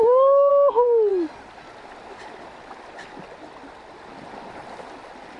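Steady rush and splash of river water where a hooked dourado fights at the surface on the line. Near the start a man gives one long, drawn-out shout.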